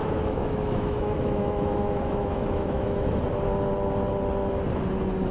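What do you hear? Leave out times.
Kawasaki ZX-10R's inline-four engine running hard at highway speed over heavy wind rush.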